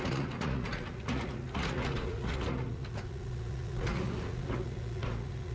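Mini excavator's diesel engine running steadily, with repeated metallic knocks and scrapes as its steel bucket, hooked into the cut opening of a buried steel oil tank, pries the tank up.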